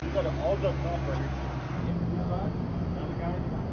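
A motor vehicle engine idling steadily in street traffic. Its low hum shifts to a higher pitch about two seconds in, with a short rushing burst right at the start and faint voices talking in the background.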